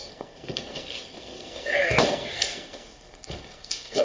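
Fabric and tools being handled on a plywood cutting table: rustling with a few scattered knocks and metal clinks, the loudest cluster about two seconds in.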